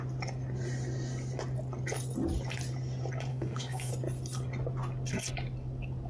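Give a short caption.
A man biting and chewing a thin-crust pizza slice close to the microphone, with small soft crunches of the crust.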